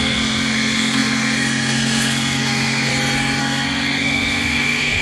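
Lexus car doing a burnout: its engine held at high, steady revs while the spinning rear tyres squeal continuously against the asphalt.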